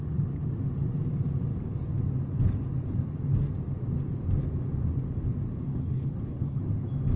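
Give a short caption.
Car driving on a town road, heard from inside the cabin: a steady engine and tyre rumble with no break in pace.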